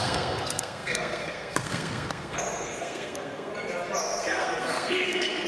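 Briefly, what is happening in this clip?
Futsal play in a large sports hall: the ball being kicked and bouncing on the wooden floor in sharp knocks, with players shouting to each other.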